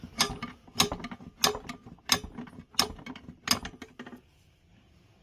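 Two tire irons clanking against a mower wheel's metal rim as they are worked in a scissor motion to lever the tire bead off: about six sharp metal clanks, evenly spaced, stopping about four seconds in.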